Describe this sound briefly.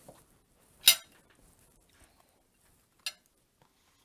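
Metal cutlery clinking against a china plate: a handful of sharp separate clinks.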